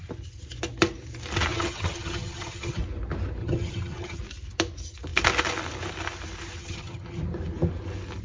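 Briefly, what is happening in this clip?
Slices of gym chalk crunching, cracking and crumbling as they are broken and crushed, with many sharp snaps.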